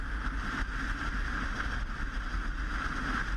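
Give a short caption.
Steady rushing noise of riding a bicycle: wind on the microphone and road noise, unbroken and even throughout.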